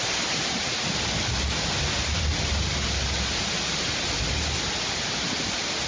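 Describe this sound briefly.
Steady rushing noise of the Iguazu Falls cascades pouring into the churning river.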